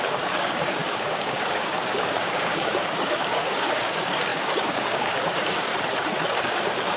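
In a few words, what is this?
stream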